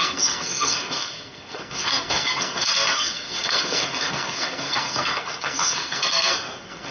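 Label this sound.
paper rustling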